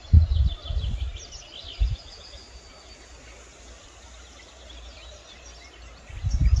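Small birds chirping in the background over a low, uneven rumble that grows much louder about six and a half seconds in.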